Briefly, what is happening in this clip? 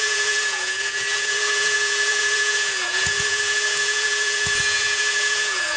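Metabo TS 254 table saw motor running steadily with a high whine.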